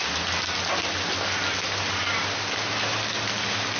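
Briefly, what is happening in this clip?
Steady rain falling, an even hiss, with single drops landing close by now and then.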